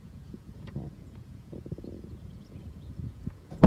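Wind buffeting the microphone outdoors, a low uneven rumble with faint scattered rustles. A single sharp knock just before the end.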